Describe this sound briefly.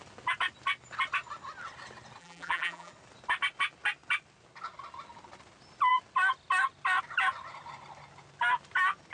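Turkey calling.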